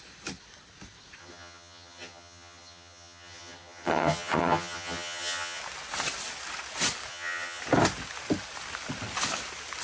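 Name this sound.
knocking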